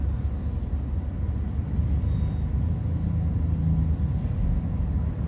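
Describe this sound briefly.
Domestic cat purring steadily, a continuous low rumble, while having its chin scratched.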